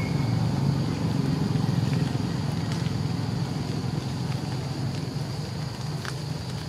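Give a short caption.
Forest insects making a steady high-pitched drone, with a few faint short chirps.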